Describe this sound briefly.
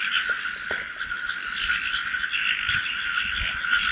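Dense, steady chorus of many frogs calling in a rice paddy at night.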